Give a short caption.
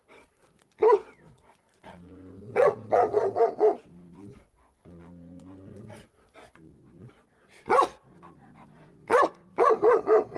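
Gaddi dogs, large Himalayan sheepdogs, barking in irregular bursts of deep barks, several in quick succession at times, with quieter low growling between the bursts.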